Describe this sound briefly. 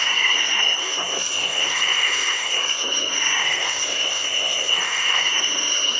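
Insect chorus.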